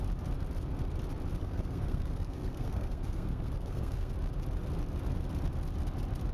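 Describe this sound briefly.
Steady engine and road noise inside the cabin of a car driving along a highway, heaviest in the low end.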